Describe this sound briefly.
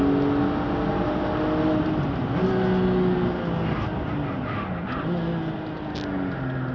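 Tuned Porsche racing car's engine heard from inside the cabin at speed on a race track. Its pitch climbs and falls over and over through acceleration, gear changes and braking into corners.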